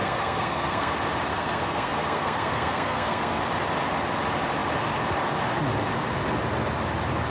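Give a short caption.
Diesel engines of a Class 158 diesel multiple unit idling at a platform, a steady rumble with a low hum.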